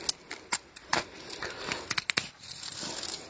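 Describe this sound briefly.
Crinkling and tearing with scattered sharp clicks as a small transformer coil's plastic bobbin and tape wrapping are broken apart by hand to free the copper winding.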